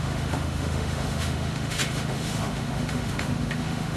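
Steady low hum under faint murmuring of a gathered crowd, with a few sharp clicks about one and a half, two and three and a half seconds in.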